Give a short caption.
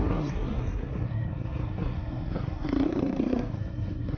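Husqvarna 701 Enduro's big single-cylinder engine being ridden hard on dirt, the throttle opening and closing.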